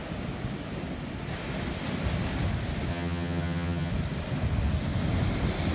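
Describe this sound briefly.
Ocean surf breaking on a rocky shore, a steady rushing wash, with wind buffeting the microphone and heavy in the low end.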